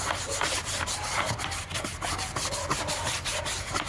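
Toothbrush bristles scrubbing a wet, soapy plastic door panel, a scratchy rubbing in quick, irregular back-and-forth strokes.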